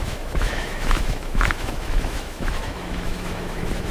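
Footsteps of a person walking on a village path, coming as irregular soft steps. A faint low hum starts near the end.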